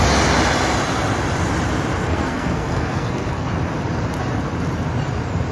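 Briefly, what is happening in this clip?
Loaded biomass hopper wagons rolling slowly along the track, a steady rumble of wheels on rails.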